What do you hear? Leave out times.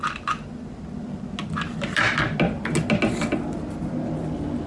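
A hot glue gun and wooden popsicle sticks handled on a wooden tabletop: a few light clicks.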